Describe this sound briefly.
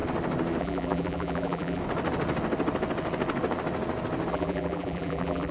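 Helicopter rotor and engine noise at an even level: a continuous rapid chop with a steady hum.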